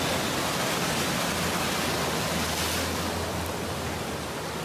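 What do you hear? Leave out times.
Steady rushing of floodwater and rain.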